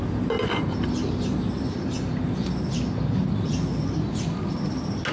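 Clinks of tableware, the loudest near the end as a glass pot lid is lifted off a stainless steel hot pot and clinks against its rim. Faint bird chirps sound throughout.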